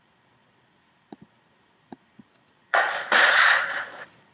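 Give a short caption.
Soft computer mouse clicks.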